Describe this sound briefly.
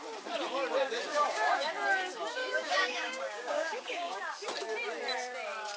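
A crowd of children chattering and shouting over one another.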